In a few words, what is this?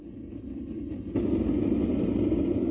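furnace burner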